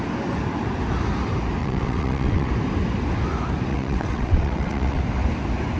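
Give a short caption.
Steady outdoor background noise over the sea cliffs.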